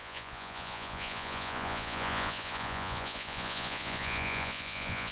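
Wind buffeting the microphone outdoors, with several short rustling bursts and a faint steady tone lasting about a second near the end.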